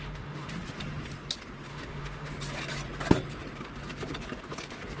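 Workbench handling sounds: cardboard rustling and a sheet-steel box being handled, with one sharp knock a little past halfway, over a steady low hum.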